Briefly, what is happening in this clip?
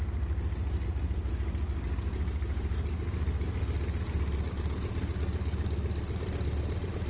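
The 1943 Beech D17S Staggerwing's nine-cylinder Pratt & Whitney R-985 radial engine runs steadily at low taxiing power, a low rumble that holds an even level throughout.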